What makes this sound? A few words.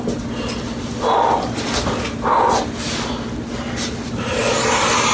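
breathing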